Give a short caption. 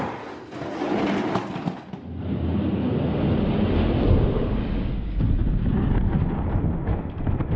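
Die-cast Spin Master toy monster trucks racing down a long plastic track: a loud rumbling rattle of plastic wheels on the track.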